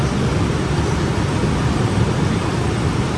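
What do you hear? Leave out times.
Steady low rumble of airflow and engines inside an Airbus A320 cockpit on approach.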